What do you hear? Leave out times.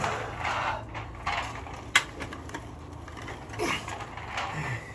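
A person exercising hard.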